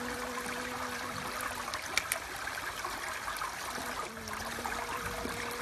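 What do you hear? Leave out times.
Steady rushing noise like running water, with a faint low hum that fades in and out and a couple of small clicks.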